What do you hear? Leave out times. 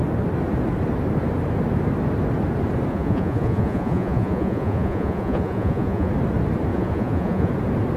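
Steady, deep rush of water pouring from the outlet of Union Village Dam, an unbroken roar with no distinct events.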